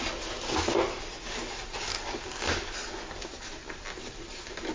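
Hands rubbing and rustling against the fabric liner of a motorcycle helmet while pulling a speaker wire through, with a sharp knock about a second in and a smaller click a little before the middle.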